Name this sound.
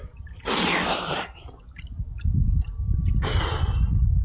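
swimmer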